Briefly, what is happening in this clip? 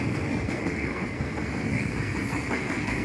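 Double-stack container freight train passing close by at speed: a loud, steady rumble of wheels on rail.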